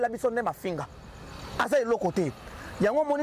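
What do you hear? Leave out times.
A man speaking loudly and excitedly into a lapel microphone outdoors. Between his phrases, a road vehicle passes with a swelling rush of noise.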